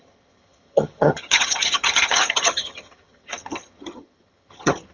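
Thin clear plastic clamshell box crackling and clicking as it is handled and pried open: a few sharp clicks, a dense run of crackling lasting about a second and a half, then scattered clicks.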